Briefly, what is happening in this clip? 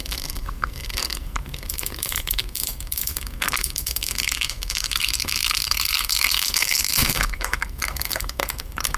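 Battery adhesive crackling and tearing as a Samsung Galaxy S23 battery is peeled up from the frame by its pull tab.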